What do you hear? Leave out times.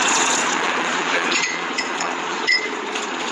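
A steady rushing noise.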